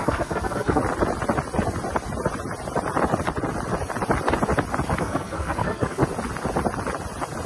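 Wind buffeting the microphone and water rushing along the hull of a boat running at speed, a steady rough rush with constant flutter; no motor pitch stands out.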